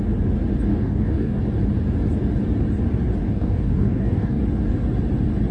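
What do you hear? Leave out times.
Steady low-pitched cabin noise inside an Airbus A319 on descent, from its jet engines and the airflow around the fuselage.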